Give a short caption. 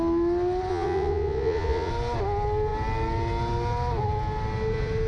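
Sport bike engine at high revs on a race track, its pitch rising and falling through the corners.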